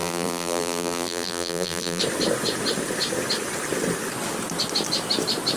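An insect chirping in a run of short, high, evenly spaced notes, about five a second. It starts about half a second in, pauses briefly, and then resumes.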